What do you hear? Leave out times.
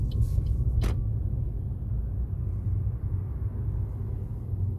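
Steady low road rumble of a car's engine and tyres heard from inside the cabin while driving.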